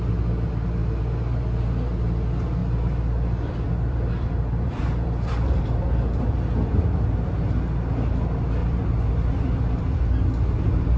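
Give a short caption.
Toronto Rocket subway train running through a tunnel, heard from inside the car: a steady low rumble of wheels on rail and running gear, with a low hum underneath.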